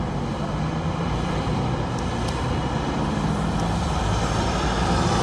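Single-deck city bus approaching and driving past close by, its engine hum growing louder as it nears. Tyre rush on the wet road swells as it passes near the end.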